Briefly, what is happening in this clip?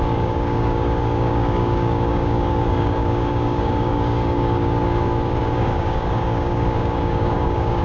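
Suzuki SV650X's 645 cc V-twin with a Scorpion aftermarket exhaust, running at a steady highway cruise with its pitch holding nearly constant, under heavy wind noise.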